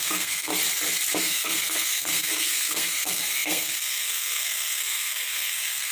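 Shallots, tomatoes, garlic and green chillies sizzling in ghee and oil in a metal kadai as they are sautéed. A steel ladle scrapes and knocks against the pan in quick strokes for the first few seconds, then only the steady sizzle goes on.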